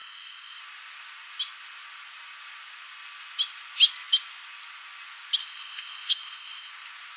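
House finches giving short, sharp chirp call notes: six quick chirps at uneven intervals, three of them close together in the middle, over a steady hiss.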